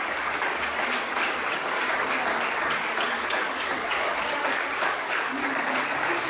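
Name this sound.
audience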